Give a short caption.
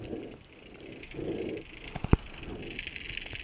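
Rat-L-Trap lipless crankbait rattling as it is reeled through the water, heard muffled from underwater.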